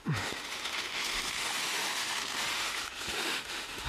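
Newspaper being crumpled and crinkled by hand, a dense papery crackle.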